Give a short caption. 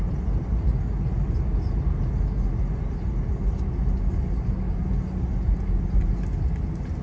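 Car driving along: a steady low rumble of engine and tyres on the road, swelling and easing slightly.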